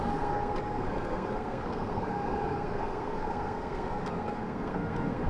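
Steady engine hum heard inside the cab of a Case IH Patriot self-propelled sprayer, with a few faint clicks. The hum drops a little lower about four and a half seconds in.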